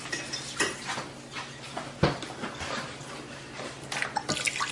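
Wooden spoon stirring rice in broth in a rice-cooker pot: wet sloshing and drips with small clicks of the spoon on the pot, and one sharp knock about two seconds in. Near the end, liquid starts pouring into the pot.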